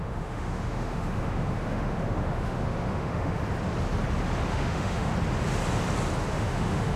Ploumanach beach - Ploumanac'h beach at Night
La plage de Ploumanac'h la nuit, la vagues sont douces ici mais plus loin la mer est agitée.
Ploumanach beach at Night, soft waves and heavy rumble from the sea & wind.
/Oktava mk012 ORTF & SD mixpre & Zoom h4n
Perros-Guirec, France